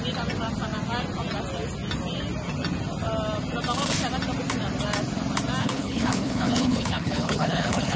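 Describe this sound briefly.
Voices talking at a roadside over the steady low rumble of motor vehicle engines, with scattered short clicks.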